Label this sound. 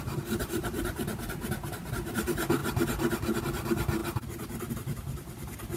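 coloured pencil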